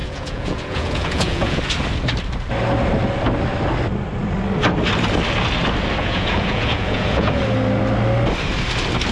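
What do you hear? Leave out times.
Tractor diesel engine working under load as its front-loader bucket digs into a dung heap and tips into a muck spreader. The engine pitch rises and falls as the loader works, with knocks from the bucket and wind on the microphone.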